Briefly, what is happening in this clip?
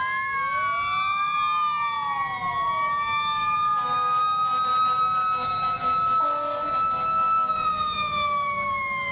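Several fire truck sirens wail at once, their pitches rising, falling and crossing one another.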